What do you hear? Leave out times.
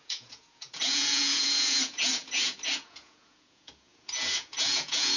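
Cordless drill-driver driving two screws through the alarm keypad's back plate into wall plugs.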